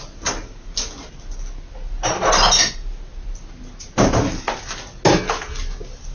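Metal spoon clinking and scraping against a glazed earthenware dish as ground spice is tipped in: a few light clicks, a longer scraping rustle about two seconds in, and sharper clinks between four and five seconds in.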